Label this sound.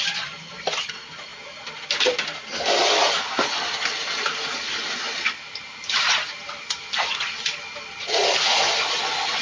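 water tap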